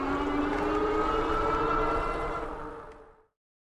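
Fat-tire electric bike riding along at speed: a steady whine rising slightly in pitch over low wind rumble on the microphone, fading out about three and a half seconds in.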